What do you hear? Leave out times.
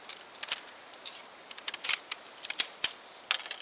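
Featherstone UL Granite tent's shock-corded hub pole system being stretched out, its pole sections snapping into place in a run of irregular light clicks and taps.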